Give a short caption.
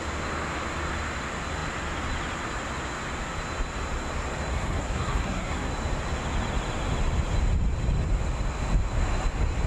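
Boeing 767-300 twin-jet airliner landing.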